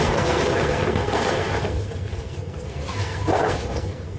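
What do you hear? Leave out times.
Packing material being pulled out of a cardboard box by hand: intermittent rustling and crinkling of paper and packing peanuts, with a few sharp knocks.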